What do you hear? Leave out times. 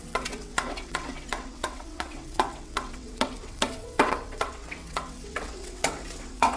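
Spatula stirring chopped kohlrabi and onion in a steel pot, scraping and knocking against the pot in irregular clicks, over a light sizzle of sautéing.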